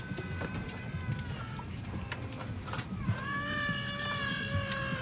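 Steady low hum of the parked airliner's cabin, with clicks and knocks of passengers moving bags and seats in the aisle. About halfway through, a long, high, wavering call, like a voice or a cat's meow, rises out of it and is held, sinking slightly in pitch, to the end.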